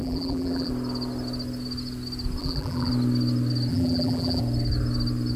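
Propeller aircraft engine droning steadily overhead, a low hum that grows a little louder about halfway through. An insect chirps in a fast, even rhythm alongside, about four chirps a second.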